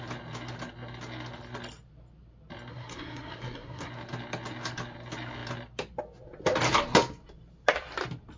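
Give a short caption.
Sewing machine stitching at a steady pace through a vinyl bag panel.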